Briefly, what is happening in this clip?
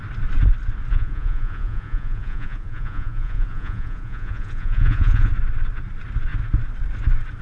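Mountain bike riding fast down a dirt trail: wind buffets the action camera's microphone over a constant rumble of tyres on dirt. A few sharp knocks and rattles come from the bike over bumps.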